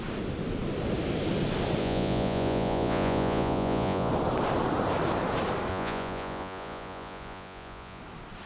the sea after a stormy night, after a big wave, the recordist hits the ground
Milazzo ME, Italy